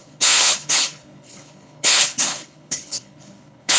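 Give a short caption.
Air-bag suspension valves on a Dodge Charger letting off short, sharp blasts of air as the bags are switched: about a dozen hisses, mostly in quick clusters of two or three. A steady low hum runs underneath.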